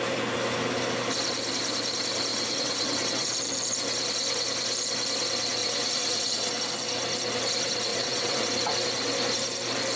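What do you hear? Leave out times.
Metal lathe running while a 3/32-inch-wide cutoff tool parts off a small turned part, a steady machining noise with high ringing tones.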